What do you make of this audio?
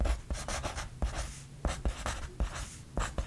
Sound effects > Objects / House appliances
Pencil write words
Pencil scribbles/draws/writes/strokes words.
draw, pencil, write